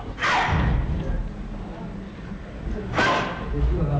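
Two short, loud shouts, one about half a second in and one about three seconds in, of the kind martial artists give with each technique in a demonstration.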